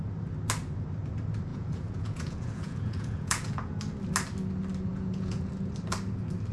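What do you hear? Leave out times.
Irregular sharp clicks and taps, a few much louder than the rest, from a small object being handled in the hands, over a steady low hum.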